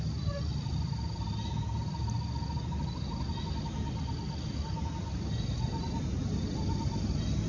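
Forest ambience: a high-pitched call repeating in short bursts about once a second, and a lower pulsed trill coming and going, over a steady low rumble.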